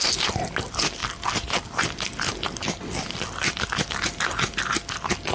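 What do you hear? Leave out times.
A person chewing crunchy food, heard close up.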